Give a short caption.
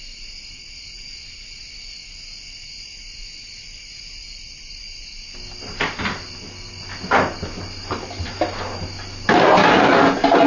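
Steady high-pitched insect-like chirring, like crickets.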